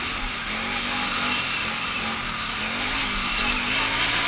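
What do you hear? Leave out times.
Can-Am Renegade 800 ATV's V-twin engine running under way on a dirt trail, the revs rising and falling over and over with the throttle, over wind and chassis noise.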